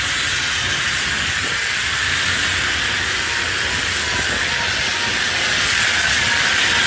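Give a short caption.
Pressure-washer lance spraying a steady hissing jet against an excavator's foam-covered steel arm and tracks, the hiss wavering slightly as the spray moves over the metal.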